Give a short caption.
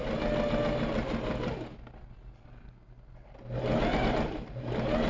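Sewing machine stitching a seam in several runs with short pauses, its motor speeding up and slowing down again in each run.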